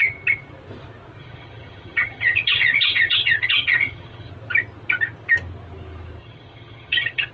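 Yellow-vented bulbul singing in short phrases of quick, bubbly chirping notes. The longest run starts about two seconds in and lasts about two seconds, with briefer bursts before and after.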